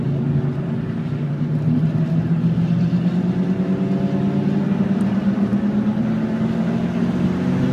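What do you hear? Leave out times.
Audi RS4's engine running at high revs under throttle in third gear, heard from inside the cabin with road and wind noise.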